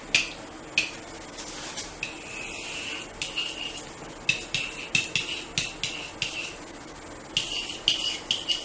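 A pen drawing and writing on an interactive whiteboard: a series of light taps and clicks as it touches the board, with several stretches of thin high squeaking as it is dragged across the surface.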